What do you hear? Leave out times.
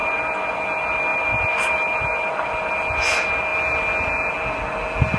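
Steady electrical hum and hiss with a thin, high, steady whine.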